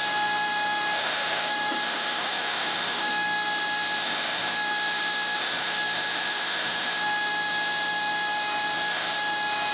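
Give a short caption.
NeoP4 desktop CNC mill's spindle running steadily while its fine pointed cutter mills an aluminium part: a steady high whine over a constant hiss.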